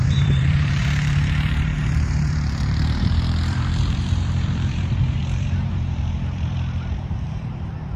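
Propeller airplane passing, a steady engine drone whose higher tones fall in pitch, fading over the last few seconds.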